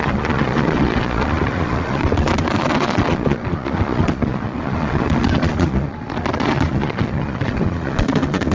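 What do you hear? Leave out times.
Aerial fireworks display going off continuously.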